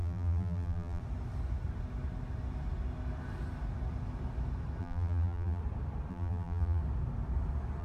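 A car driving along a city street: a steady low rumble of engine and tyre noise on the road.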